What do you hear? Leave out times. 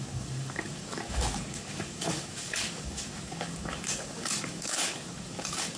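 Italian greyhound chewing a dried pig ear.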